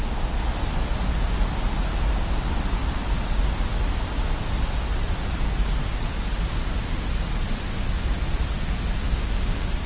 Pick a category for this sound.
Soundscapes > Nature